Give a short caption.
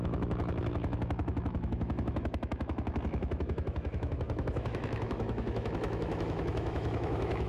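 Huey-type two-bladed firefighting helicopter flying low overhead: loud rapid chop of the rotor blades over a steady engine drone.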